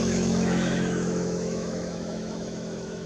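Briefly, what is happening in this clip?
Sea waves washing with a steady rush of noise.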